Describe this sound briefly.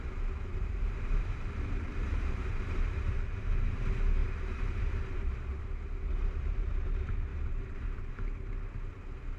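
Kawasaki KLR 650's single-cylinder engine running steadily at cruising speed, with heavy wind buffeting on the helmet-mounted microphone.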